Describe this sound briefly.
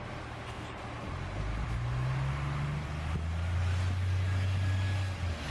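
SEPTA New Flyer 40-foot transit bus driving past, its diesel engine running steadily.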